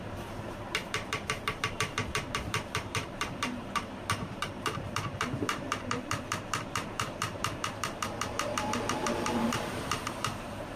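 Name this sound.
spoon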